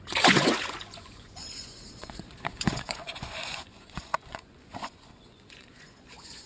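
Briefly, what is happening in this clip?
River water heard on an underwater camera.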